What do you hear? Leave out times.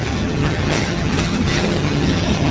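Steady low background rumble with a few faint clicks, without speech.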